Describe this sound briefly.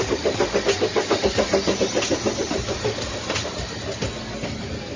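Narrow-gauge steam train pulling in alongside a station platform.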